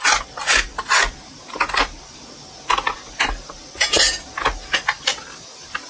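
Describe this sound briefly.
Burdock root pushed back and forth across a plastic mandoline slicer's blade.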